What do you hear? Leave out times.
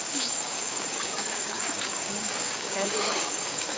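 Steady high-pitched drone of insects, with a few soft clicks and faint voices in the background.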